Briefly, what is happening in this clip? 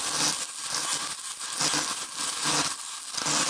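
Electric arc of a handheld 140 A stick (MMA) welder, crackling and hissing unevenly as a 2.1 mm electrode cuts through 5 mm angle iron at full current.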